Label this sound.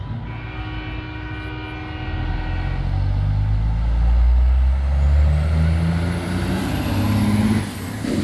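semi truck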